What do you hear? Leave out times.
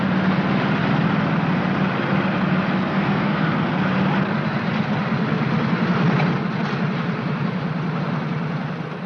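Engines of a group of motorcycles running together as they ride in formation, a steady low drone on an old television soundtrack.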